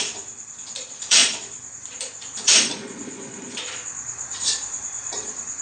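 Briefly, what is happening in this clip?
Sharp metal clanks of a steel ladle and stainless-steel wok knocking together, each ringing briefly.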